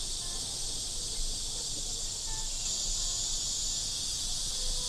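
Steady high-pitched insect chorus, with a few short, faint bird chirps.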